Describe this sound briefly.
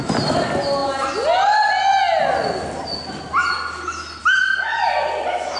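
A small herding-type dog yipping and whining in excitement while running an agility course, in a series of high, bending calls.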